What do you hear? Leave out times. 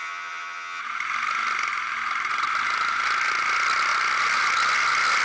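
Quad bike (ATV) engine running under way, with a high steady whine over it, swelling and easing several times as the ride goes on.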